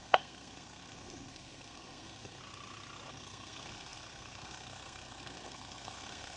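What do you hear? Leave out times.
Jeep Grand Cherokee crawling over a rocky forest track, its engine running low and steady and growing slowly louder as it comes closer.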